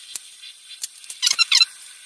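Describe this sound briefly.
Insulated 10-gauge copper wire handled and rolled on a wooden bench top: faint scattered clicks and rubbing.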